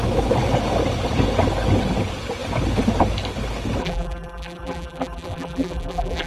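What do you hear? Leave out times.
Shallow river water rushing and gurgling over a rocky riffle around a canoe being poled upstream, with a low rumble and scattered light knocks.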